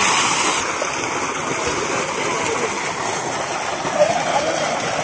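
Steady rush of a tube well's water jet pouring from its outlet pipe into a concrete bathing tank, with the churn and splashing of water around the bathers.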